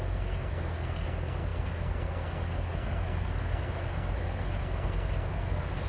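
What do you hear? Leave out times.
Jeep Wrangler engine and road noise heard from inside the cabin while driving, a steady low drone.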